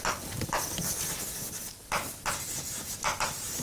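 Chalk writing on a blackboard: a string of short, sharp taps and scrapes as words are written, several coming in quick pairs.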